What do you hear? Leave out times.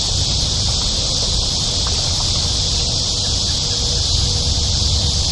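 A steady, high-pitched drone of an insect chorus, with a low rumble that swells and fades underneath a few times.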